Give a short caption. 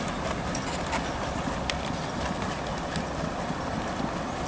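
Hoofbeats of harness-racing trotters pulling sulkies on a dirt track, scattered clicks over a steady background hiss.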